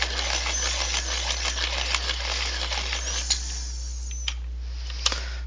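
Pencil sharpener grinding a coloured pencil, crackling and clicking as its brittle, broken core shatters. The grinding stops about three seconds in, followed by a few sharp clicks.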